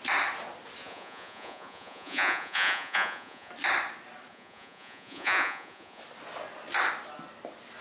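Kitchen knife slicing through raw beetroot and knocking on a wooden cutting board: about eight single chops at uneven intervals.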